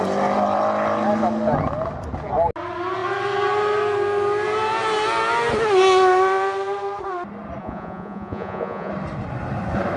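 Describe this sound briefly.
Competition rally cars driven hard up a twisting mountain road, one after another, their engines revving high, dropping off into the bends and climbing again as they accelerate out.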